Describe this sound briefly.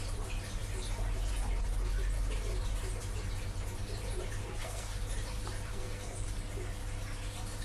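Small electric motor of a rotating display turntable running with a steady low hum, over a faint even hiss.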